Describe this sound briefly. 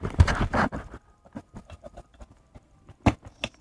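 Close handling noise of a phone being moved about.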